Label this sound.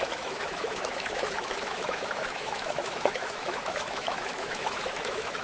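stream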